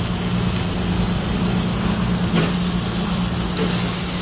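Skirt steak pinwheels sizzling steadily as they sear on the hot grate of a charcoal Weber kettle grill, with a light click a little past halfway.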